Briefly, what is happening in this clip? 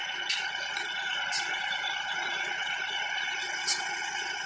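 John Deere 5105 tractor's three-cylinder diesel idling.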